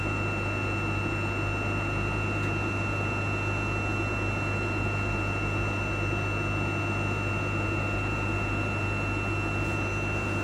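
Steady hum and hiss inside the carriage of a Class 334 electric multiple unit standing still: its ventilation and on-board electrical equipment running, with a thin high whine held steady over a low hum.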